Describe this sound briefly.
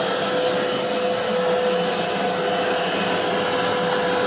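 Shop-Vac Pro wet/dry shop vacuum running steadily, its motor giving a high, even whine.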